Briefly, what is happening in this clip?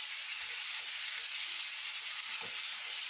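Marinated chicken pieces sizzling as they fry in a spoonful of coconut oil in a nonstick kadai, with a steady hiss. A wooden spatula stirs and scrapes the pan now and then, giving a few faint knocks.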